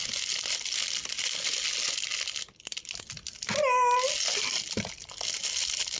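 Clear plastic packaging crinkling and rustling as a bundle of makeup brushes is handled, with a brief lull a little after two and a half seconds in. A short voice-like sound is heard about three and a half seconds in.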